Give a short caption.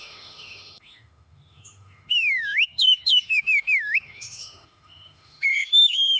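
Oriental magpie-robin singing.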